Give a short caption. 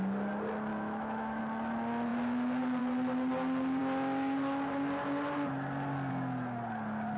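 Engine of a rear-wheel-drive banger race car heard from inside the cabin, the revs rising and falling slowly as it laps the track.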